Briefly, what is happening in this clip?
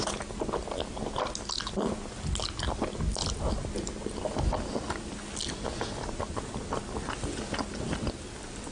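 Close-miked eating sounds: egg noodles in a creamy sauce slurped in off chopsticks and chewed, with wet mouth noises and many short sharp clicks.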